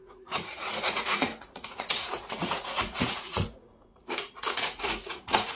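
Box cutter blade slicing and scraping through packing tape and corrugated cardboard, mixed with the crackle of the cardboard box being handled. It comes in two scratchy stretches with a brief pause about three and a half seconds in.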